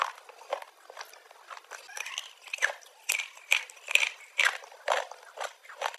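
Close-miked eating sounds: wet chewing and lip smacking on a spoonful of creamy fruit custard with pomegranate seeds, in a quick, uneven rhythm of short sharp sounds.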